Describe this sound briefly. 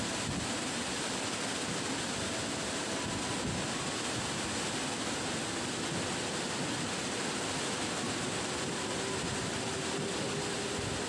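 Heavy rain pouring down steadily: a constant, even hiss of a tropical downpour on a wet open platform.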